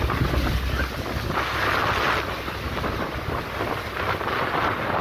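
Wind buffeting the microphone on the open deck of a motor yacht running through choppy water, over the steady rush of its wake and waves. The rush swells louder about two seconds in.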